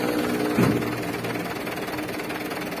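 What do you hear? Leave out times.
Mitsubishi Canter HD 125's four-cylinder diesel engine idling steadily.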